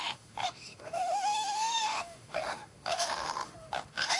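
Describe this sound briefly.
Pig squealing in repeated loud, shrill bursts as it is grabbed and bagged, distress squeals.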